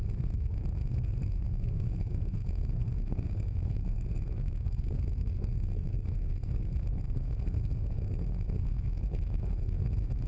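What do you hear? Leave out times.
Car driving along a narrow hill road, heard from inside the cabin: a steady low engine and road rumble.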